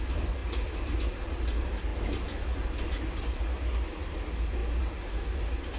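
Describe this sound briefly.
Train running: a steady low rumble with faint, scattered clicks and rattles.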